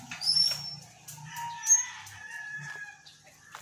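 A rooster crowing, one long held call through the middle, with high bird chirps around it. A sharp click comes just before the end.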